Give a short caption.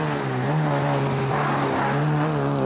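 Fiat 127 race cars' small four-cylinder engines revving hard uphill: the pitch climbs through each gear, drops at every shift or lift, and climbs again. Several separate runs follow each other with sudden changes between them.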